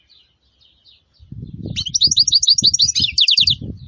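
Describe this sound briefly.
European goldfinch singing.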